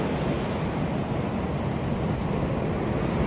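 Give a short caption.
Small surf breaking and washing up a sandy beach.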